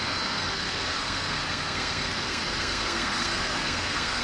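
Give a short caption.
Machinery of a twin-screw corn puff extrusion line running.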